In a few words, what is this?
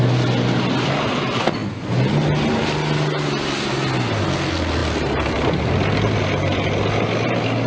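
armored vehicle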